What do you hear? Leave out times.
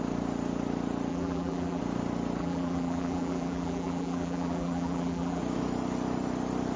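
Motorboat engine running steadily under way, with a hiss of water and wind.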